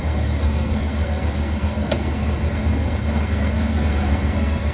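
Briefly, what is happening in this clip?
Intercity coach's diesel engine running low and steady as the bus creeps away.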